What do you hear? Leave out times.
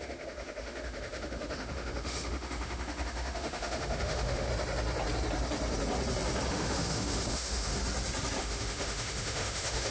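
Steam tram engine running past with its train of coaches.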